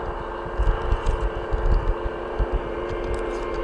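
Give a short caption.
Steady running hum and track rumble of an LGB G-scale garden railway train carrying the camera along the rails, with irregular low thumps of wind buffeting the microphone.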